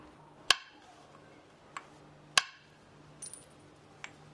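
Indirect-percussion flintknapping: a hammer striking a moose-antler punch set on the platform of a stone, two sharp cracks about two seconds apart, with a few fainter clicks between and after.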